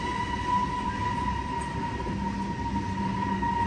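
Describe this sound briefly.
Freight train of tank cars rolling past, its wheels squealing in a steady high tone over the low rumble of the cars.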